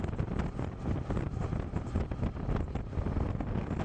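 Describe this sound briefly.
Steady wind noise buffeting the microphone on a moving motorcycle, mixed with the motorcycle's engine and road noise at cruising speed.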